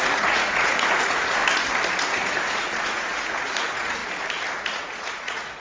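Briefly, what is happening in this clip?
Audience applauding.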